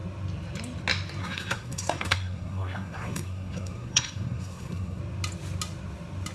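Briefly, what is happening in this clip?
Popcorn kernels popping in a lidded pot on a gas stove: a steady scatter of sharp pops and clicks as the kernels burst and hit the lid and sides, over a steady low hum.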